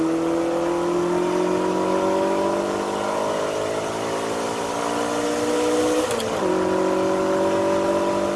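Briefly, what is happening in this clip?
Classic Ferrari V8 racing engine under full acceleration, heard from inside the car with wind and road noise.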